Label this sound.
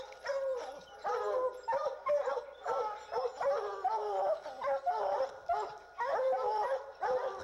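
hounds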